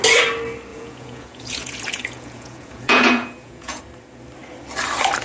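Two sharp clinks of utensils against an aluminium kadai, each with a brief ringing tone, about a third of half a second in and about two and a half seconds in. Faint watery sounds come from warm water just added to the braised chicken.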